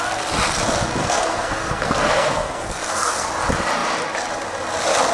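Skateboard wheels rolling on smooth concrete, a steady hiss that swells and eases, with a couple of low knocks from the board.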